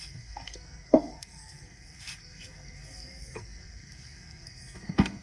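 Crickets trilling steadily in the background, with two light knocks, the louder one near the end.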